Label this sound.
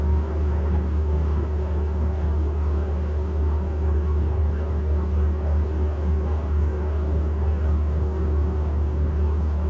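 hum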